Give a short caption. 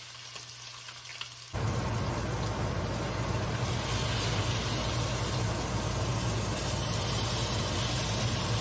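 A butter-coated, blackening-seasoned triple tail fillet sizzling as it sears in a very hot skillet.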